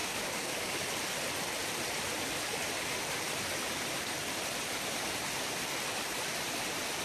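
Shallow, rocky mountain stream flowing over stones: a steady, even rush of water.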